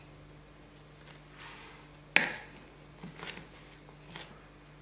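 Small kitchen knife chopping a shallot on a plastic cutting board: a few scattered soft cuts, with one sharp knock of the blade on the board about two and a half seconds in.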